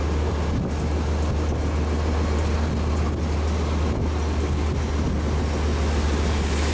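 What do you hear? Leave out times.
Cabin noise inside a moving road vehicle: a steady low engine drone under even road and wind noise.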